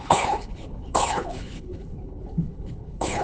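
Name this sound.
cough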